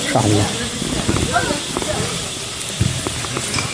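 A few scattered knocks from a hoe chopping into dry, hard soil, with faint voices in between.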